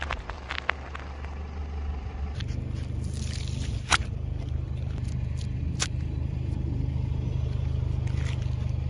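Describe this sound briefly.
A car engine running at a slow crawl as its tyre rolls over and crushes a series of objects, including balloons. There are several separate sharp crunches and pops, with the engine's low hum shifting in pitch between them.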